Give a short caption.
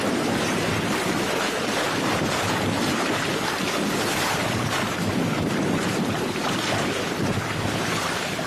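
Wind buffeting the microphone over water rushing past the hulls of a trimaran sailing fast in a good breeze, a steady gusting rush with no engine running.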